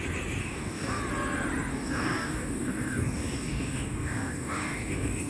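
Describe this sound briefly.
Birds calling outdoors: many short calls scattered all through.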